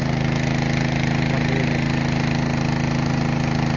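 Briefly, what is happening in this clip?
Small petrol engine of a 3-inch water pump running steadily, driving the water circulation for hand-drilling a borehole.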